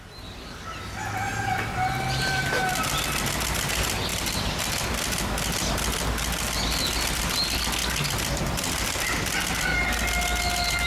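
Giant panda scratching with its claws, a fast rasping clatter, and calling with high, drawn-out cries near the start and again near the end.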